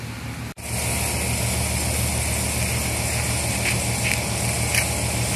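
A steady low hum with a high hiss over it, after the sound cuts out sharply just before half a second in. A few short faint high chirps come over it in the second half.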